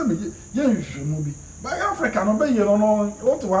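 A man talking, over a steady high-pitched tone that runs unbroken underneath.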